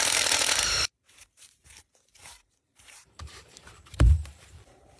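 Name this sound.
power drill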